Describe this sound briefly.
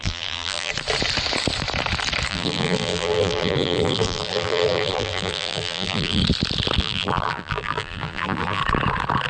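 Waterfall pouring down onto a person and the camera, with continuous splashing and spattering of water, wet and close on the microphone.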